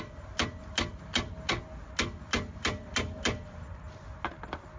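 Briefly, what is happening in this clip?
Flex-head ratchet clicking in short swings as it works a 13 mm brake caliper bolt.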